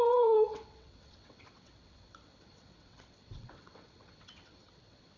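A drawn-out spoken word trails off about half a second in. After it come faint, scattered clicks and crackles of a cooked lobster tail's shell being picked apart by hand, with one soft thump in the middle.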